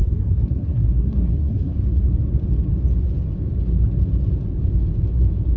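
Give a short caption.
Steady low rumble of a car's engine and tyres on a wet road, heard from inside the cabin while driving.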